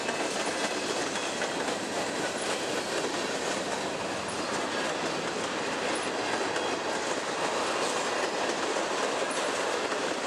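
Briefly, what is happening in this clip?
Freight train of covered hoppers and tank cars rolling past at speed: a steady rumble of the cars, with the wheels clicking over the rail joints.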